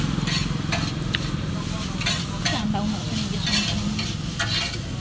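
Irregular light scrapes and clicks, like utensils working in food, over a steady low hum of background noise.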